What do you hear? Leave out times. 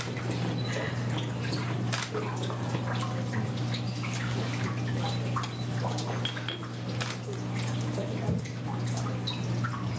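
Water trickling and splashing with many small drips, over a steady low hum.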